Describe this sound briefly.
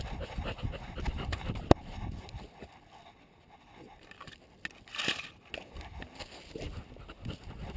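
Rustling and scraping as a dog moves through dry leaves and grass, heard through a camera strapped to its collar, with the mount rubbing and knocking against the dog.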